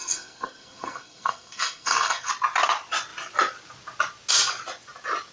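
Metal scissors cutting through a thin cardboard box: a run of crunching snips starting about a second in, with one loud sharp snap near the end.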